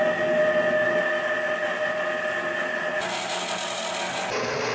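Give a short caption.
Horizontal metal-cutting bandsaw blade running through a steel bar clamped in its vise.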